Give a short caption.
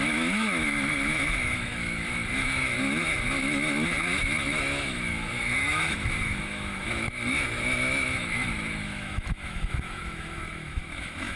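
Suzuki RM-Z250 four-stroke single-cylinder motocross engine revving up and down again and again as the bike is ridden hard over a dirt track, with wind rushing over the handlebar-mounted microphone. A few sharp knocks cut through.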